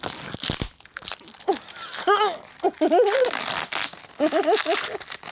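Clear packing tape being pulled off the roll and torn in a series of noisy rips, very sticky tape, with a sharp knock about half a second in.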